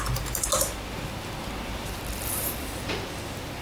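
A short run of computer keyboard clicks in the first second, then near silence: room tone.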